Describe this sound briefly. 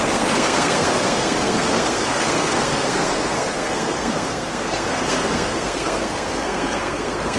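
Sea surf.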